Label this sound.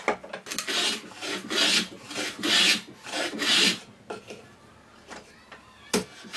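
hand plane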